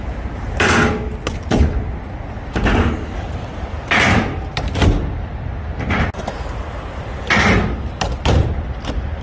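A surfskate board clacking and slapping against a skatepark ramp: three loud clacks about three seconds apart, with lighter knocks between them over a low rumble of rolling wheels.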